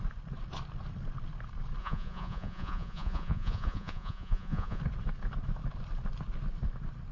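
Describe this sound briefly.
Wind buffeting the microphone over a mountain bike's tyres rolling across snow-covered, stony ground, with scattered sharp clicks and rattles from the Orange Five full-suspension bike as it rides over the rocks.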